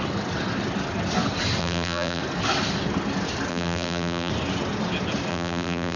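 Steady hum of a portable generator, with a few short knocks and clatters from tents being dismantled.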